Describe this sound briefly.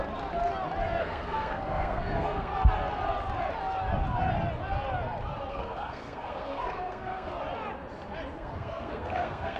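Live pitchside sound of a football match: players' and spectators' shouts and voices throughout.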